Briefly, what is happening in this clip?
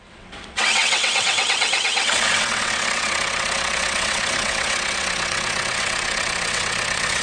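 Starter cranking a Kia Sorento's D4HA diesel engine with its injectors removed, so it spins over quickly and evenly without firing, to pump oil round until the oil-pressure light goes out.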